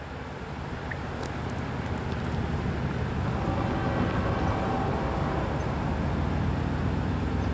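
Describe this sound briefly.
An approaching freight train led by a GE ES44AC diesel locomotive: a low engine rumble that grows steadily louder as it nears.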